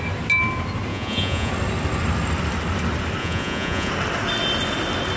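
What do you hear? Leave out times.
Steady road traffic noise from a busy street.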